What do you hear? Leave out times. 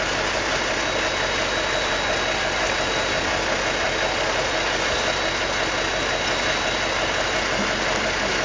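Fire engine's engine and pump running steadily, with the hiss of a hose stream spraying water.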